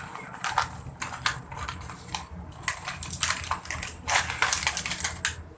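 Plastic packaging crinkling and rustling in irregular crackles as it is handled and opened, going quieter for the last second or so.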